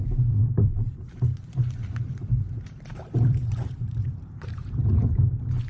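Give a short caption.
A hooked bass fought beside a kayak.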